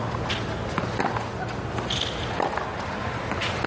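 Sharp knocks of a tennis ball being struck and bounced, about six at irregular spacing, with shoes scuffing on the clay court under a steady low background of the crowd.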